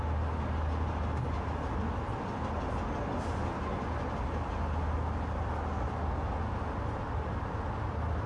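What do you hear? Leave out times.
Roosevelt Island Tramway aerial cabin running along its cables, giving a steady low hum and rumble.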